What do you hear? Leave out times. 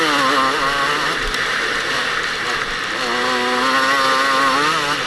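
Kawasaki KX125 two-stroke motocross engine revving up and down through the gears under race throttle, its pitch repeatedly climbing and dropping, heard from a camera mounted on the bike with wind noise.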